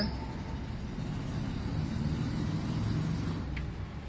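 Low, steady rumble of a motor vehicle engine in the background, growing a little louder mid-way.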